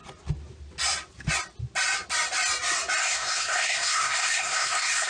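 A goat being milked by hand, with streams of milk squirting into a stainless steel bowl in a rhythmic, hissing rasp. It starts as a few separate squirts about a second in and becomes a continuous run of squirts from about two seconds in.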